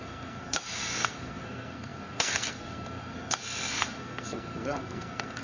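Gorman Machine Hustler pull winder drawing 10-gauge copper wire through a toroid core with its pneumatic booster cylinder. There is a sharp click about a second in and about four short hissing strokes, over a steady high hum.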